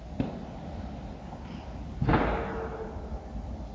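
Power folding soft top of a Mercedes-AMG E53 convertible retracting, heard faintly: a light click about half a second in, then a thump a little after two seconds that fades out with a brief whine.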